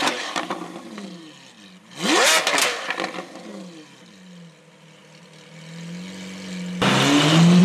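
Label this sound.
car engine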